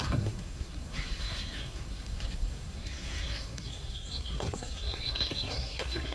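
Wind rumbling steadily on the microphone, with faint high bird calls in the second half and a few light clicks.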